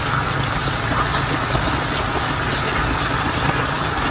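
Chicken pieces sizzling in sauce in a frying pan, a steady even hiss over a low hum.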